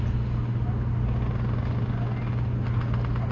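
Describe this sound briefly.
Steady low machine hum at a constant pitch.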